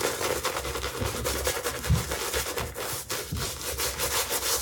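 Shaving brush working soap lather over the face: faint, rapid rubbing strokes of wet bristles on skin and stubble.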